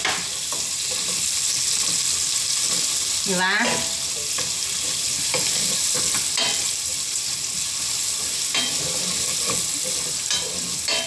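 Chopped onions and garlic sizzling in butter in a stainless steel pot as a wooden spoon stirs them, knocking sharply against the pot several times.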